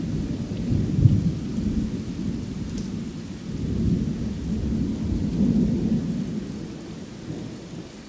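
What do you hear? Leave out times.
Rolling thunder from a night thunderstorm: deep rumbles that swell and fade several times.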